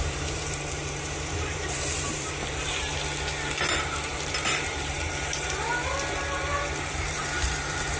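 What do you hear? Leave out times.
Steak and hot dogs sizzling on a PowerXL smokeless electric grill over a steady low hum from the grill's fan.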